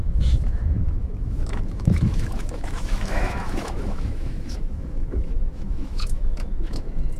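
Water splashing as a bull redfish is hauled by hand out of the water over the side of a boat, loudest about two and a half to three and a half seconds in, with a few knocks against the hull. A heavy low rumble runs underneath.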